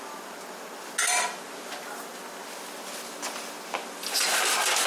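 Metal sheet pan clanks once, then rattles and clatters for a second or two near the end as the shrimp, sausage, potatoes and corn are pushed around and spread out on it.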